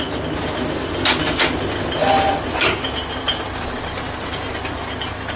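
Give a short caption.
A few sharp metallic clicks and clinks as a gas stove burner is switched off and a gooseneck kettle is lifted from the burner grate, over a steady low background hiss.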